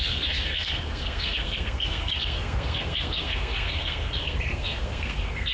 林投村, Huxi Township - Birds singing
Birds singing, In the park, In the woods
Zoom H2n MS +XY
Penghu County, Husi Township, 澎20鄉道, 21 October 2014, 08:44